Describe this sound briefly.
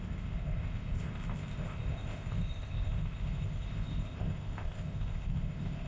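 Steady low rumble of wind and road noise on a camera riding along on a bicycle, with a few faint clicks.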